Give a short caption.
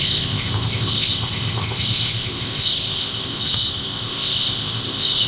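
Dusk woodland animal chorus.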